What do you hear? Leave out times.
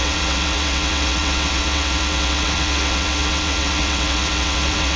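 Steady electrical mains hum.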